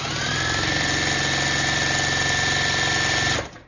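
Juki domestic sewing machine stitching straight quilting lines through a quilt top and batting. The motor whine rises as it speeds up, runs at an even speed, then stops near the end.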